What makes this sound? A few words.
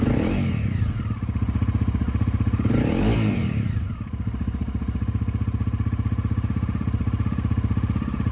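motorcycle engine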